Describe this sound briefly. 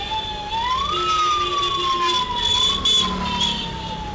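A siren wailing with its pitch gliding: it jumps up quickly.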